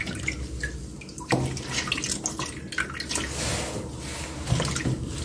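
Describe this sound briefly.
Water sloshing and splashing in a stainless steel basin as gloved hands swish and squeeze blanched king oyster mushroom pieces, rinsing them in cold water, in irregular bursts.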